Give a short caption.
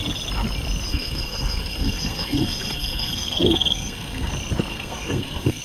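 Night insects chirping in repeating trills, over rustling, soft knocks and scuffs from wild boar and their piglets rooting and moving through dry grass and leaf litter.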